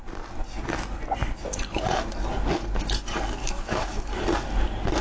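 Close-miked crunching and chewing of a mouthful of shaved ice, a dense, irregular run of crisp crunches.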